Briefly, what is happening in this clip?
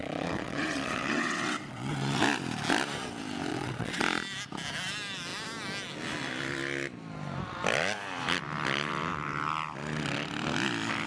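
Motocross dirt bike engine revving hard, its pitch climbing and dropping again and again as the rider works the throttle.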